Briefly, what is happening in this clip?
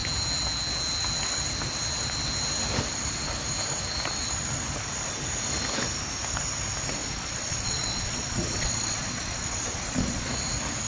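Chorus of night insects: several steady high-pitched trilling tones, one higher and one lower, going on without a break, with a few faint ticks.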